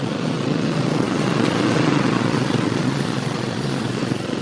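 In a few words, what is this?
engine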